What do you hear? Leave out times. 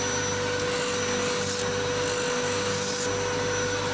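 Motor-driven sanding drum running with a steady whine, and the hiss of abrasive on wood rising and falling as a wooden cricket bat is pressed against the spinning drum and worked along it.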